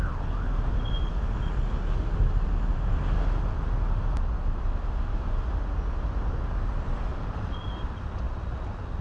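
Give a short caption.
City street traffic noise from cars passing and idling at an intersection.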